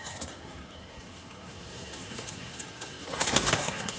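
Caged domestic pigeons cooing low. About three and a half seconds in comes a loud, brief flurry of wing flaps as a pigeon flutters.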